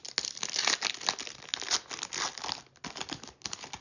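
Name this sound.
foil wrapper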